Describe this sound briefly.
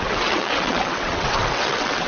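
River water rushing steadily, with wind buffeting the microphone in irregular low rumbles.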